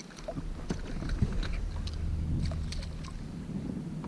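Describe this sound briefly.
Wind rumbling on the microphone over water lapping against a fishing kayak, with scattered light clicks and ticks.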